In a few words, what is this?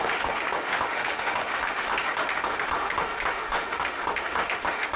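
applause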